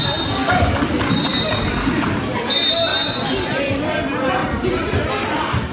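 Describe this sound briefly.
Basketball dribbling and bouncing on a hardwood gym floor, repeated thuds echoing in a large hall, under a steady babble of players' and spectators' voices.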